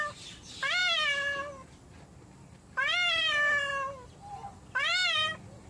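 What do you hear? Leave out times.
Angry domestic cat yowling at another cat in a hostile standoff.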